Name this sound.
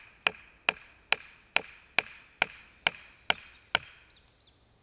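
batoning knife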